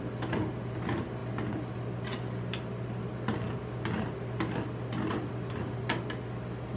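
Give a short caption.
Metal spatulas tapping, chopping and scraping on the stainless-steel cold plate of a rolled ice cream machine, in irregular sharp clicks and scrapes.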